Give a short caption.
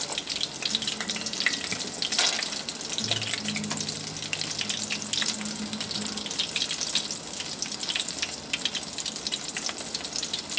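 Hot oil sizzling and crackling steadily with many small pops as a battered, guacamole-coated chicken piece deep-fries in a pot.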